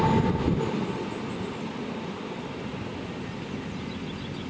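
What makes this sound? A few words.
tram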